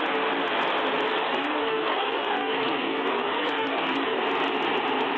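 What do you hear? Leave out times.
Dirt late model race cars' V8 engines at racing speed around the dirt oval, a loud steady drone whose engine notes shift slightly as the cars circulate.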